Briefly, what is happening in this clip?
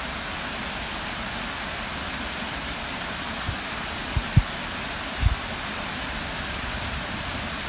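Small creek waterfall cascading over rock ledges: a steady rush of falling water.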